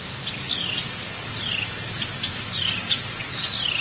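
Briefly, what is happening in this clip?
Countryside ambience: a steady high-pitched insect chorus.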